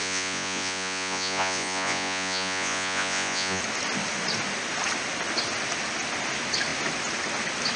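Steady trickling water with scattered drips and small splashes, from catfish fry being sifted in a perforated grading basket set in a tub of water.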